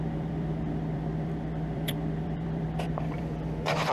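Steady low hum of shop machinery with a few light clicks; near the end, a short metallic scrape and clink as a tie rod end's tapered stud is pushed into a freshly welded tapered bushing in a cast-iron steering arm.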